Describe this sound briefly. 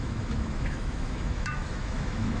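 Steady street traffic rumble under the hiss of roti dough frying on a flat steel griddle.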